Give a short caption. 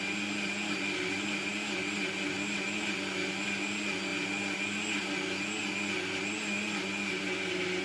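Countertop jug blender running steadily, puréeing cooked lentil soup, with a steady motor hum and a high whine.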